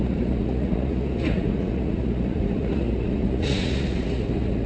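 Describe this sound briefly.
Steady low background rumble of an indoor public space.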